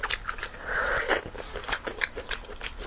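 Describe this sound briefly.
Close-miked mouth sounds of a person biting and chewing glazed braised pork belly: a steady run of small sticky clicks.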